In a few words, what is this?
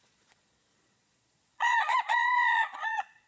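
rooster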